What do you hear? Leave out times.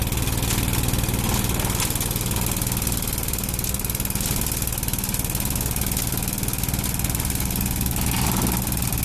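Riding lawn mower's engine running steadily under load while its deck blades cut and shred brush.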